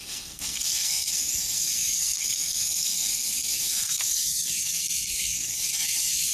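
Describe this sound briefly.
Plastic toy shovel scraping and scooping through fine dry sand: a steady gritty hiss that swells and eases.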